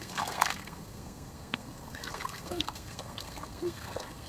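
Hands sloshing and groping through shallow muddy water, with small scattered splashes and trickles and a brief sharp click near the middle.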